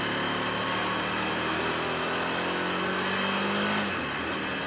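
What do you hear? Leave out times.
Aprilia SL1000 Falco's 998 cc Rotax V-twin running under way, its revs rising and falling.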